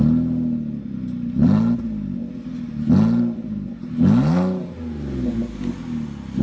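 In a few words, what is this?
car engine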